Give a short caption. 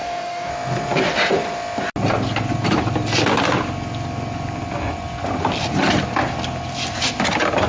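Screwdriver work and plastic dashboard trim panels in a truck cab, clicking, knocking and scraping in irregular bursts as the dashboard is unscrewed and pulled apart.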